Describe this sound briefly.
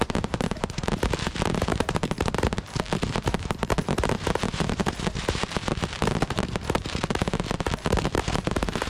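A large batch of multi-shot sky-shot firework cakes firing all at once: a dense, unbroken barrage of launches, pops and crackling shell bursts.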